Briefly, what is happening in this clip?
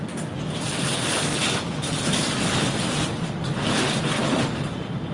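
A large plastic bag of dry cat food rustling in several bursts as it is gripped and lifted, over a steady low background hum.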